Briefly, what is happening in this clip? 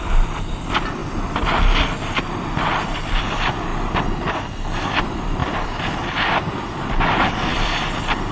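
Oxy-fuel gas torch flame hissing steadily as it heats a steel sheet and melts tin body solder onto it, the hiss swelling and dipping unevenly with short crackles.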